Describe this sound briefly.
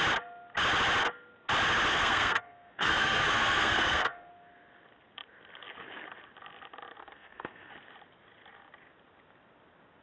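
An airsoft electric gun fired close to the microphone in four short full-auto bursts, so loud they distort.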